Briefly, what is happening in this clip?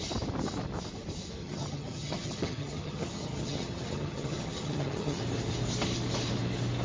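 Diesel-hauled passenger train running, heard from aboard: wheels clacking over rail joints in irregular strokes.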